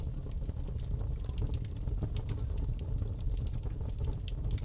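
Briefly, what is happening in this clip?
Fire crackling: frequent small, irregular pops and snaps over a steady low rumble.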